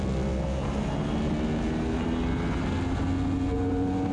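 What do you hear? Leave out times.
Yamaha R1M's crossplane inline-four engine at track speed, its pitch climbing hard through each gear and dropping back at the shifts and braking points, over and over.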